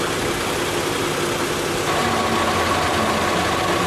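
Toyota Sienna engine idling steadily to drive the alternator for charging. About halfway through, the sound steps up slightly and a thin steady whine joins it.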